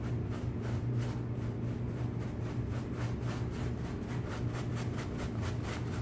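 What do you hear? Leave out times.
Paintbrush scrubbing chalky paint into dampened upholstery fabric.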